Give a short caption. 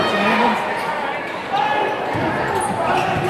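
Indoor basketball game: the ball bouncing on the hardwood court among players' and spectators' voices and crowd chatter, all echoing in a large gym.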